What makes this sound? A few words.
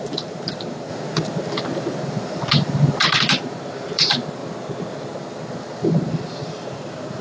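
computer keyboard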